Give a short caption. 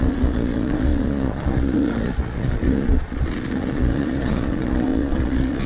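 KTM 300 two-stroke dirt bike engine heard from on the bike, its pitch rising and falling as the throttle is worked over rough trail, with knocks and rattles from the bike over the ground.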